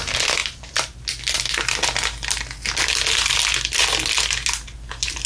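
Small clear plastic bags of screws crinkling as they are handled, in many short irregular crackles.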